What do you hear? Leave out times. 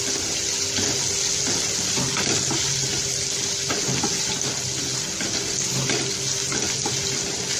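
Sliced onions sizzling in hot oil in a non-stick pan, being sautéed towards brown, while a wooden spatula stirs them with frequent light scrapes and taps on the pan.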